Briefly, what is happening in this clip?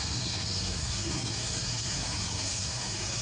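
Water sloshing and splashing as swimming macaques paddle through a pond.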